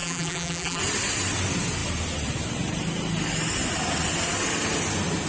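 A car engine running steadily at low speed: a low, even hum with road noise and no sharp events.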